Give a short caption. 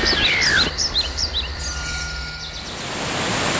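Nature ambience.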